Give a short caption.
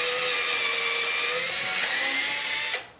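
Cordless drill running at speed, boring a pilot hole into a wood block.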